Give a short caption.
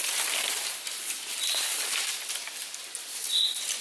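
Dry sticks and branches rustling, scraping and knocking together as they are handled and leaned onto a stick lean-to shelter frame, with footsteps in dry leaf litter.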